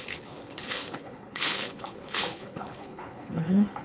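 Seed beads shifting and rattling in a plastic tub as a beading needle is scooped through them to pick beads up, in several short bursts.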